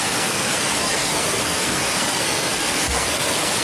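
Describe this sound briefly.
Waterfall rushing steadily: a dense, even noise of falling water that holds unchanged throughout.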